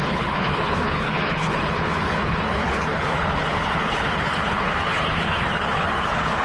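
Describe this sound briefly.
Airbus A330neo's Rolls-Royce Trent 7000 turbofan engines at taxi power as the airliner taxis past.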